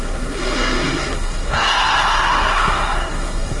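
A woman breathing: a soft breath for the first second or so, then a louder, longer breath out starting a little under two seconds in.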